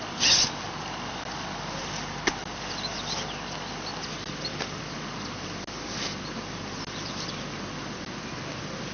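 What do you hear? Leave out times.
A nylon carp sack being handled over a steady hiss.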